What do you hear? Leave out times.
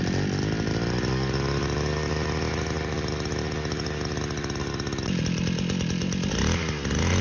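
Two-stroke engine of a Fubag FPT 43 petrol brush cutter, just started, running steadily.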